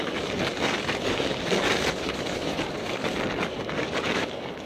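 Rushing, crackling hiss of riding fast down a snow run, mixed with wind buffeting the microphone; it eases off about four and a half seconds in.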